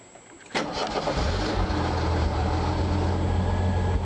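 1985 Jeep CJ7 engine on a Weber carburetor restarting: it catches suddenly about a second in and settles into a rough idle. The roughness is the rough idle the owner is still trying to cure, along with a badly set choke.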